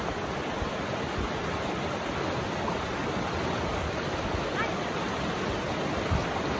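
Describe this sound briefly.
Shallow, rocky river rushing through small rapids over boulders: a steady, even rush of water.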